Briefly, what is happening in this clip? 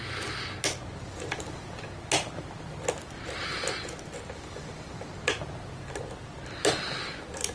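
Steel lock pick and tension wrench working the pins of a Master Lock No. 570 pin-tumbler padlock.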